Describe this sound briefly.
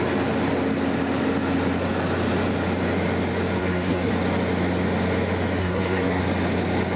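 Single-engine floatplane's engine and propeller running steadily during the climb, heard from inside the cabin.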